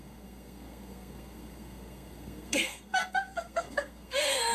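A woman giggling in a run of short bursts that ends in a breathy laugh, after nearly three seconds of faint room hum.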